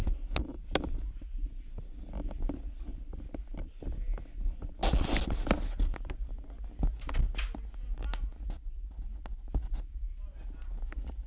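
Handling noise from a camera being moved about: a steady deep hum with frequent knocks and rubbing on the microphone, and a short burst of rustling hiss about five seconds in.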